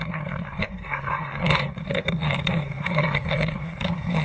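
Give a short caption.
O.S. 1.60FX two-stroke glow engine on a giant-scale RC airplane dying in flight.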